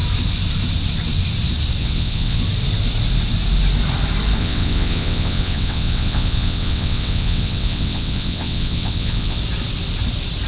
北投區豐年公園, Taipei City - Cicadas sound
In the Park, Traffic Sound, Cicadas sound
Sony PCM D50+ Soundman OKM II